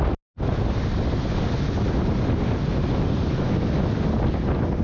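Strong wind buffeting the microphone over the rush of heavy breaking surf. The sound cuts out completely for a moment about half a second in.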